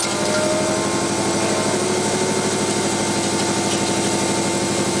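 Rally car engine idling steadily, heard from inside the stripped cockpit while the car stands still.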